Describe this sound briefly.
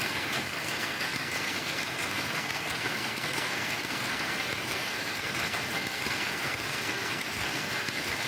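Many power looms weaving cloth together in a weaving shed: a loud, steady, dense mechanical clatter, with a faint steady high tone running through it.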